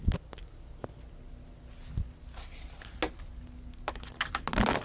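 Handling noise from a phone camera being moved about: scattered light clicks and knocks, with a louder rustling clatter near the end. No engine is running.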